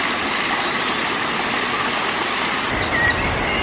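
Steady rush of a river flowing over rocks, with birds chirping near the end.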